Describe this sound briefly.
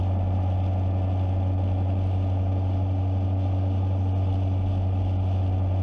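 Motorcycle engine running at a steady cruising speed: a constant, even drone that holds its pitch throughout.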